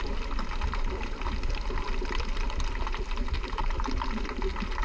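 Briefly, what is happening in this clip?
Underwater sound picked up by a GoPro Hero 3 Black in its waterproof housing: a muffled water hiss scattered with sharp crackling clicks.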